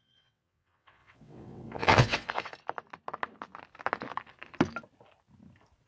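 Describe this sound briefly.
A car tyre rolling over objects on asphalt. A terracotta pot cracks and breaks into shards in a run of sharp cracks and crunches.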